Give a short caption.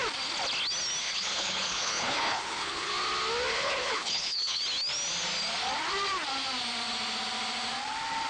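FPV quadcopter's brushless motors and propellers whining, recorded by its own onboard camera. The pitch sweeps up and down again and again as the throttle is punched and eased.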